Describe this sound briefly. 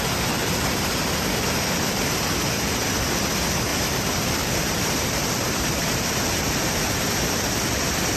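Steady rush of mountain stream water.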